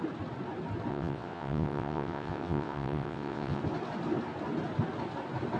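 Steady background hiss with faint, irregular soft taps of a stylus writing on a tablet screen.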